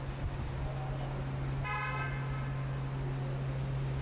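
Horn of a VT 798 Schienenbus railbus sounding one short toot about two seconds in, over the steady low hum of the idling diesel engine.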